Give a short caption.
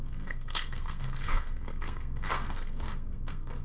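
Trading card pack wrappers torn open and crinkled, and the cards inside slid and shuffled against each other, heard as short spells of crackling and clicks.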